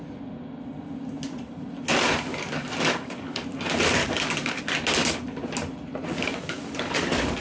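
A kitten scratching and rustling about in a fleece pet bed set on a plastic carrier, in irregular clicky bursts starting about one and a half seconds in. It is hunting in the bed for a piece of dry food it thinks has dropped there.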